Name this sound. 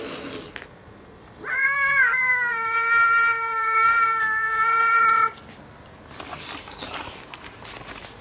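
cat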